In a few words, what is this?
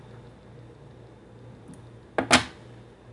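fly-tying tools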